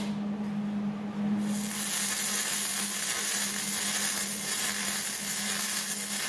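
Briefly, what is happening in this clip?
Electric arc welding of a steel transmission mount onto the frame rails: a steady sizzling hiss over a constant low hum.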